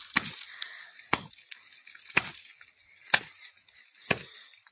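Hatchet chopping a hole in thick ice: five sharp blows about a second apart, each ringing briefly.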